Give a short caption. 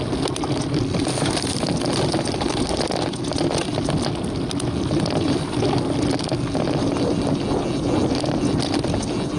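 Mountain bike riding a dirt trail: knobby tyres rolling over the dirt and the bike rattling with many sharp clicks over bumps, with wind buffeting the microphone.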